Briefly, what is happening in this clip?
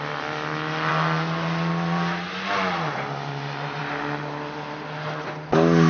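Rally car engine revving hard through the gears, its note climbing and dropping with each shift and fading and swelling as it moves.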